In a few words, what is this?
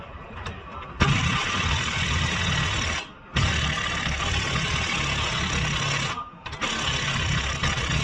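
impact wrench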